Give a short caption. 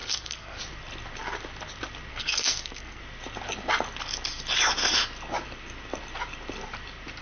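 Close-miked eating of spicy stir-fried instant noodles: soft slurps, chewing and small clicks, coming in scattered short bursts with quiet gaps.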